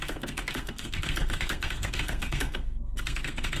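Fast typing on a computer keyboard: a quick, steady run of keystrokes with a brief pause about three seconds in.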